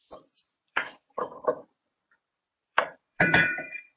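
Kitchen utensil clinking and knocking against a cooking pot as diced potatoes are tossed with spices, in several short separate strikes with silence between. Near the end one clink rings briefly.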